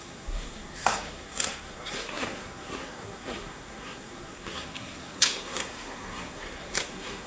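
Raw jicama being bitten and chewed, a crisp crunch every second or so at an irregular pace, the sharpest about five seconds in.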